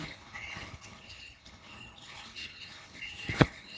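Birds calling outdoors: a short high note repeated about twice a second, with scattered chirps. A single sharp click about three seconds in is the loudest sound.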